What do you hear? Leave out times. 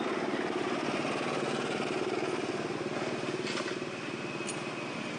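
A small engine running nearby.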